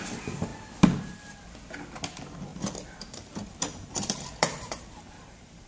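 Hard plastic tool case set down on a wooden table with a heavy knock, then its two metal latches snapped open in a quick run of sharp clicks before the lid is lifted.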